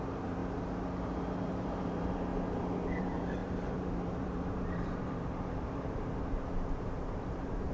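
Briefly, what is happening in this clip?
Steady low drone of a Project 1565 river cargo ship's engines running as it gets under way, with a constant two-note hum over a rumble.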